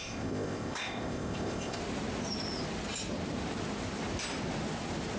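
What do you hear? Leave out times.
A long steel fire rake knocking against the firebox and furnace door of a paddle steamer's wood-fired boiler as the fire is stoked. There are several sharp metal clanks.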